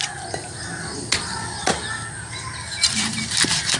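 Two sharp chops, about half a second apart, of a large curved knife cutting through a fish into a wooden log chopping block, then a run of lighter knocks and scrapes of the blade on the block.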